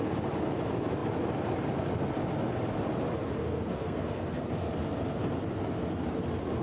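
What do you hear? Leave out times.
Brush-roller potato washing and peeling machine running: potatoes tumbling against the rotating rollers under a water spray, a steady dense rattle and hiss.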